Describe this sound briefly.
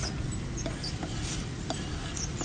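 Outdoor roadside ambience: a steady low rumble of traffic and wind, with many short high chirps that fall in pitch, and a few sharp knocks.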